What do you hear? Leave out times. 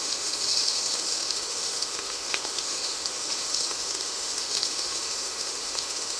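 Pork chops searing in hot oil and butter in a cast iron skillet: a steady crackling sizzle.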